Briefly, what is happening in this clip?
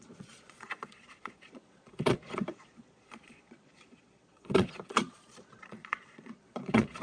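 Desktop corner-rounder punch clunking shut on the corners of card stock, about ten sharp clicks at uneven intervals, some in quick pairs, with card sliding and rustling as the pieces are turned between punches.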